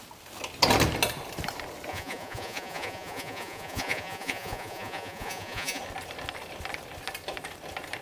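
Trailer tongue jack being hand-cranked down, its gearing clicking steadily as it lowers the trailer coupler onto the hitch ball and shifts the tongue weight onto the truck. A louder clunk comes about half a second in.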